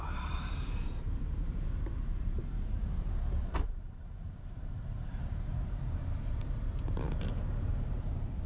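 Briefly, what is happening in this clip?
A motor vehicle engine running with a steady low rumble, with scattered light clicks.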